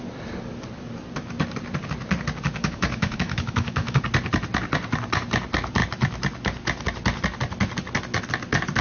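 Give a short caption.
Trackpad of an MSI GS73VR Stealth Pro laptop pressed in short bursts of clicks and rattles; the owner wonders whether the missing hard drive is to blame.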